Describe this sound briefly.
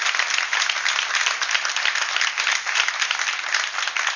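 Audience applauding.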